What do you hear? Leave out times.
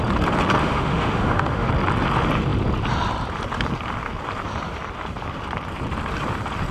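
Wind rumbling on the microphone together with the rattling and crunching of a mountain bike over loose rock on a fast descent, with many small knocks from the wheels and frame.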